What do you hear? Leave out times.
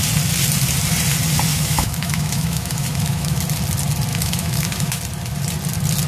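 Fried rice with sausage sizzling in a nonstick frying pan as it is stirred with a plastic spatula, with a few light clicks of the spatula against the pan. A steady low hum runs underneath.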